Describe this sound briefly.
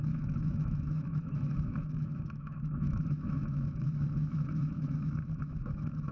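Mountain bike riding a dirt forest trail, heard through a bike-mounted action camera: a loud, steady, muffled droning rumble of wind and trail noise that holds on without a break.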